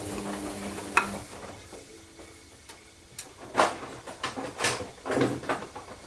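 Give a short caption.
Hoover Dynamic Next washing machine on a wash cycle.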